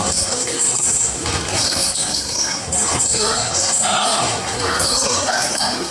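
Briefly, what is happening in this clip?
Basketball being dribbled on a wooden gym floor, with players calling out in the echoing hall.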